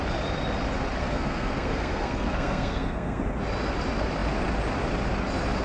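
Steady city street traffic noise from a jam of cars and taxis idling and inching along.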